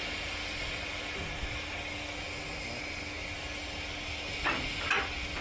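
Steady hiss of steam escaping from a small 15-inch gauge steam locomotive, with two sharp metallic knocks about four and a half seconds in.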